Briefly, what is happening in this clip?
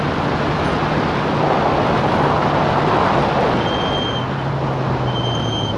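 Onboard sound of a Clubman sports racing car at speed: the engine running under load beneath heavy wind and road rush.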